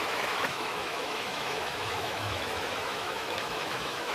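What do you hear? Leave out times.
Shallow stream running over a stony riverbed: a steady rush of water with no break.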